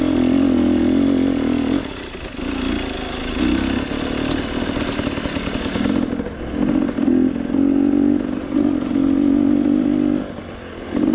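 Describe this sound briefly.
Off-road motorcycle engine running while being ridden, its pitch wavering up and down.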